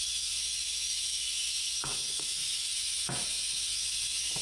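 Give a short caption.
A vintage La Pavoni lever espresso machine hisses steadily, with three sharp clicks as it is handled.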